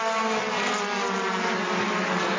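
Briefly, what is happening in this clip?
Four-cylinder Lightning 4 race cars running hard in a close pack on a short oval. Several engines rise and fall in pitch together as they lap, and the sound swells each time the cars pass.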